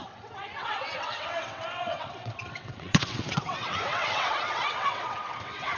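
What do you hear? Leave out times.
Players' shouts and crowd voices in a volleyball arena during a rally, broken by a few sharp smacks of the ball being hit.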